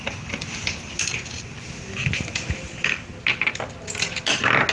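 Sharp clicks and knocks of a laptop's casing and screen assembly being handled during disassembly, a few single taps spread out, then a longer clatter near the end.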